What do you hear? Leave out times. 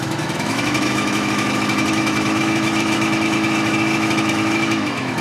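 Aprilia RS 250's two-stroke 90° V-twin running through twin carbon silencers.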